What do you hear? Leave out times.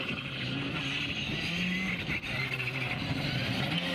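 Rally car engines at high revs, the pitch dipping and climbing again as the drivers lift and change gear, over tyre noise on loose gravel.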